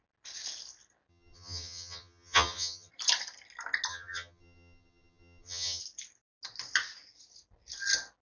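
Spiced biryani water with mutton at a hard boil in a pressure cooker, bubbling and spluttering in irregular bursts.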